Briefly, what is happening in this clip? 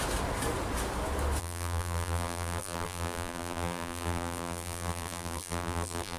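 Thin disposable gloves being pulled on and worked over the hands: soft crinkling rustles broken by irregular sharp clicks and snaps.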